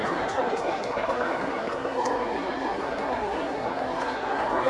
Gualaquiza, Ecuador - School at recess
While recording a documentary, I sat on the middle of the school´s courtyard and recorded this with TASCAM DR100